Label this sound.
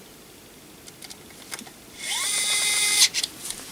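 electric screwdriver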